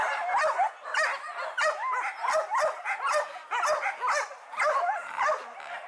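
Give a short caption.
A pack of boar-hunting dogs barking and yelping without a break, many calls overlapping.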